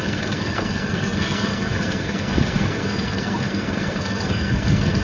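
Small fishing boat's engine idling, an even, steady hum.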